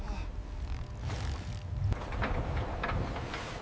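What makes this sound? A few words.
ocean waves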